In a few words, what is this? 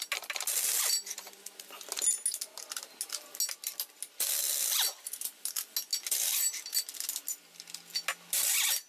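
air blow gun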